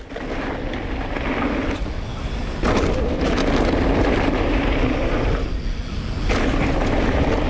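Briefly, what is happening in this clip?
Wind rushing over an action camera's microphone while an electric mountain bike is ridden down a dirt trail, a steady rumbling noise.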